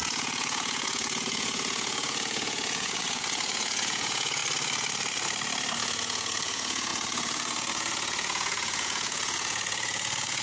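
Electric drill driving a homemade reciprocating shear attachment, its blade chattering rapidly and steadily as it cuts along a thin ribbed steel sheet.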